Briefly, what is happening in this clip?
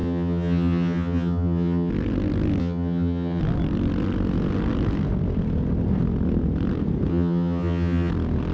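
Dirt bike engine running under changing throttle while riding through sand, its revs rising and falling, with wind buffeting the action-camera microphone.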